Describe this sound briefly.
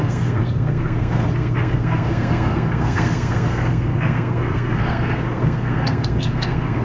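Steady low hum of room noise, with a few light clicks and brief rustles over it.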